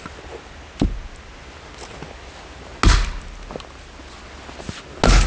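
Firewood being split: three sharp wooden chops about two seconds apart, the last followed by a brief clatter of knocks.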